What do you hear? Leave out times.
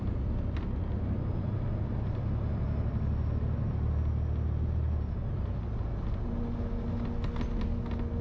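Steady low engine and road rumble heard from inside a moving city bus.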